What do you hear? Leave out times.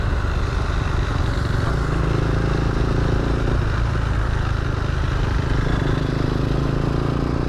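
Single-cylinder KTM RC 200 motorcycle engine running steadily at highway speed.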